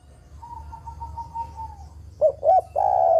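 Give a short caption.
Female spotted dove cooing, a call to a male.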